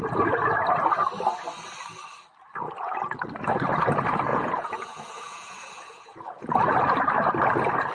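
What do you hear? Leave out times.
Scuba diver's regulator exhaust underwater.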